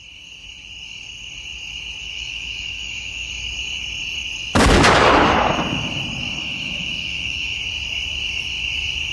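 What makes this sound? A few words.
cicadas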